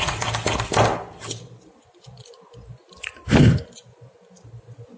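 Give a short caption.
Small twist bit in a hand-turned pin vise drill cutting into a board, a fine rapid scraping in two spells.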